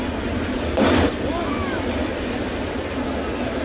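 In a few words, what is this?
catcher's mitt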